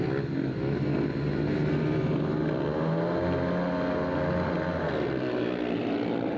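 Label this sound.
motorcycle engine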